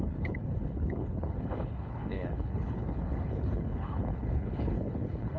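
Wind buffeting the microphone, a loud, steady low rumble, with brief faint bits of voice in it.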